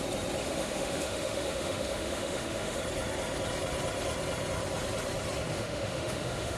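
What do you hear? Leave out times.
A truck engine running steadily at an even idle-like pace, with no revving or change in pitch, heard as the engine sound of a handmade RC dump truck moving slowly.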